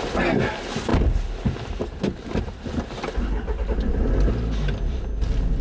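Inside a car's cabin: a loud thump about half a second in, a few sharp clicks, then the car's engine starts and runs with a steady low rumble from about halfway through.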